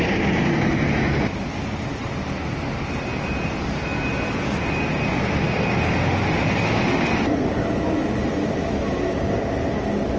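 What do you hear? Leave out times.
City street traffic noise.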